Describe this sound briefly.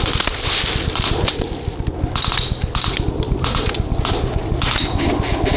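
Airsoft guns firing: scattered single shots.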